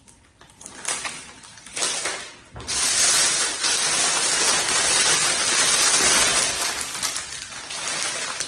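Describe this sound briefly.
Plastic shopping bags and wrappers rustling and crinkling as groceries are rummaged through and a packaged loaf of bread is pulled out. A few light taps of handling come first.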